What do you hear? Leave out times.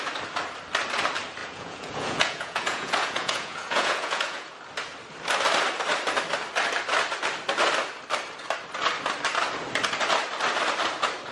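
Packaged soft-plastic swimbaits pouring out of a cardboard box onto a concrete floor and a person lying on it: a continuous clatter of plastic and card packs slapping and sliding.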